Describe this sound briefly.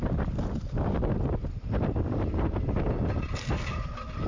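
Strong wind buffeting the microphone over the clatter of a mountain bike rolling across rocky singletrack, with many short knocks and rattles.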